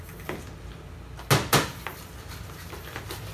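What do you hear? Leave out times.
A few light clinks and knocks of a fork and a measuring spoon against a ceramic mixing bowl as mashed potato is stirred and salt is tipped in.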